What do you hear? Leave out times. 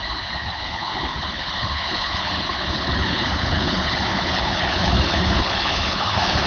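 John Deere 6215R tractor's six-cylinder diesel engine working under load while pulling a Kverneland reversible plough through the soil.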